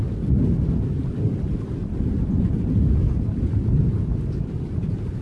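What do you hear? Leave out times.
Rolling thunder.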